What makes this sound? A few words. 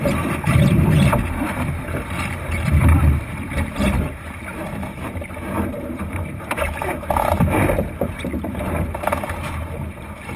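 sailboat hull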